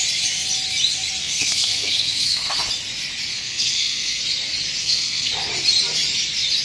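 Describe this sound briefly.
Continuous, dense high-pitched chirping and chattering of caged lovebirds.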